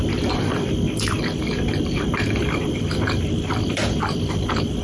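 A person faintly chewing a mouthful of steamed manti dumpling with sour cream, with scattered small wet mouth clicks, two of them sharper, about a second in and near the end.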